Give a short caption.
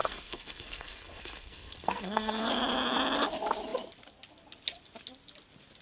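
Domestic chickens, hens and a rooster, clucking.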